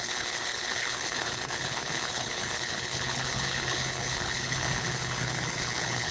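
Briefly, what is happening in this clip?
Flux-core wire welding arc from a 90-amp Chicago Electric wire welder, crackling steadily as a bead is laid.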